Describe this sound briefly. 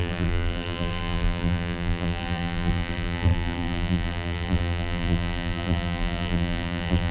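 Car driving on a wet road in heavy rain, heard from inside the cabin: a steady low road-and-tyre rumble with rain pattering on the windscreen.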